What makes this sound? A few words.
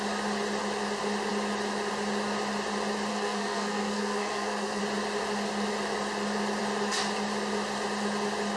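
machine hum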